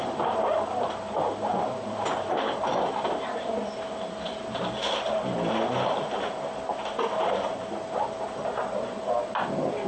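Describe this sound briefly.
DVD player's case being handled and pressed on a desk: scattered clicks, knocks and light rattles.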